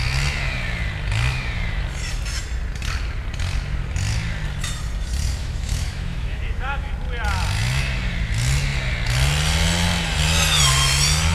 two workers operating a weed-whacker, removing dense bushes from a concrete water canal. (Roland r-07)
województwo wielkopolskie, Polska, 22 October, 11:38